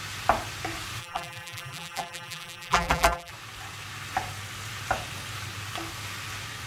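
Oyster mushrooms and raw chicken strips sizzling in olive oil in a pan, with a wooden spatula scraping and knocking against the pan as it stirs. The sizzle holds steady under irregular clicks of the spatula, the loudest knocks coming about three seconds in.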